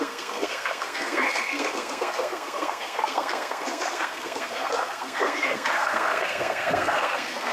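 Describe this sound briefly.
A small stream running steadily, with the light clicks and rustles of fresh bamboo strips being handled, cut and tied into a trap.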